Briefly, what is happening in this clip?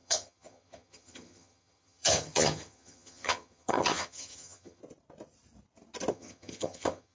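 Timber boards being handled and worked on a saw stand.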